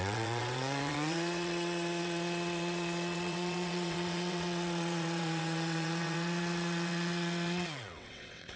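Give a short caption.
Stihl MS880 two-stroke chainsaw at work in timber.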